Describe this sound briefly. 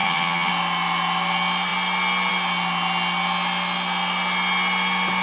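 Brushed motor of a Dumore sensitive drill press running at full speed with a steady high whine.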